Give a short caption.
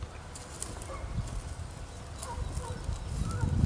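Hand pruning shears snipping through grapevine canes.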